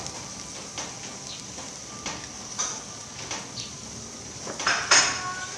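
Metal tongs clicking and scraping against a wire grill grate while pork ribs are turned over charcoal. There are scattered light clicks, then a few louder sharp clicks about four and a half seconds in, over a faint steady high hiss.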